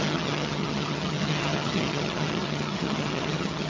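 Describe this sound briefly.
Heavy rain pouring down steadily, with a low vehicle hum underneath.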